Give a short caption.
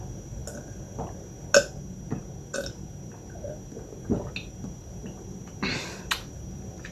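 Close-up mouth sounds of drinking juice from a cup.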